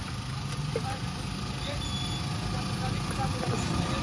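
Steady low engine rumble of roadside traffic, with faint voices in the background.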